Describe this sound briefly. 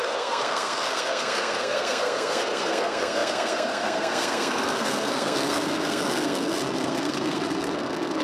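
Dassault Rafale M jet fighter flying its display: a loud, continuous jet roar whose pitch slides as it passes and turns.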